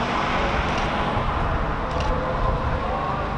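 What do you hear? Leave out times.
V/Line Vlocity diesel railcar approaching slowly, its underfloor diesel engines giving a steady drone with a faint whine. A few faint sharp ticks sound over it.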